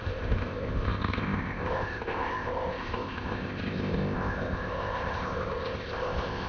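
1974 Maico 440 two-stroke single-cylinder motocross engine running under racing load, its pitch rising and falling again and again as the throttle is worked. Heavy low wind rumble on the microphone underneath.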